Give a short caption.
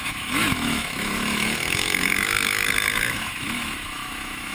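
Dirt bike engine running and revving as it is ridden over a rough, rocky trail, mixed with a steady rush of wind noise.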